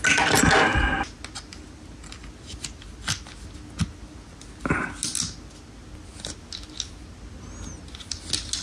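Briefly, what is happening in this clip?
Small sharp clicks and short scrapes of a Lexus smart key fob's plastic case and metal key being handled.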